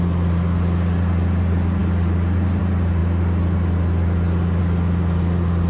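Tigercat 718E wheeled feller buncher's diesel engine running at a steady drone while the machine drives through deep floodwater, with a steady wash of noise over it.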